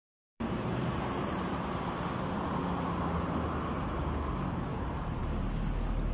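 Street traffic noise and the low steady engine rumble of a city bus pulling in to the stop, growing slowly louder toward the end. It starts abruptly about half a second in, after dead silence.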